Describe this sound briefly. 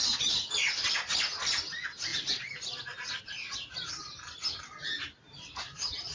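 Common myna calling.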